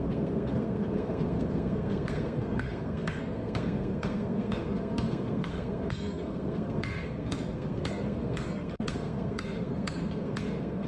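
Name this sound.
hammer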